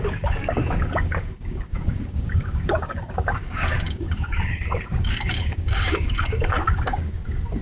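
Water lapping and sloshing against a small boat's hull over a steady low rumble, with scattered light clicks and a few brief hissing rustles about halfway through.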